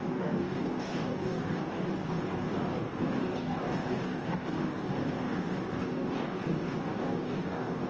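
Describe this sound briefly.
Steady, loud mechanical drone with a constant low hum, from machinery running in a commercial kitchen.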